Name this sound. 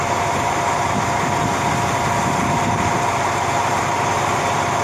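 train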